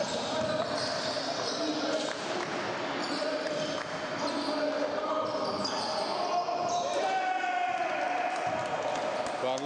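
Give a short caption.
Basketball game play on a wooden sports-hall court: the ball bouncing repeatedly as it is dribbled, with players' voices and calls, all echoing in the large hall.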